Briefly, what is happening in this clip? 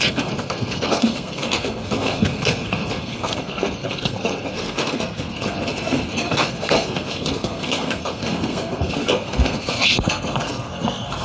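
Light, irregular clicks and taps of small parts and wires being handled during electrical assembly, with one sharper knock late on.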